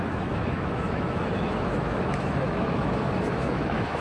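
Crowd chatter: many people talking at once in a steady babble.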